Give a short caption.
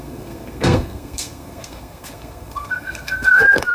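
A car door shutting with one thump.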